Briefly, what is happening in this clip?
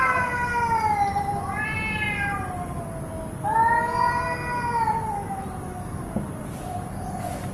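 Domestic cats in a standoff yowling: a series of long, drawn-out wavering howls, about five in a row, rising and falling in pitch, the warning caterwaul of two cats facing off.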